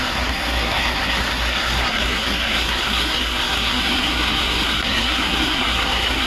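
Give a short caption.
Stretched Toyota SUV hearse's engine idling steadily with a low regular throb, with voices in the background and a few sharp knocks.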